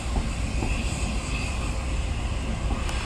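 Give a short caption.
Steam-hauled train of coaches pulling out behind GWR Castle class 4-6-0 No. 5043, the coaches rumbling and clattering over the pointwork, with short high squeals coming and going.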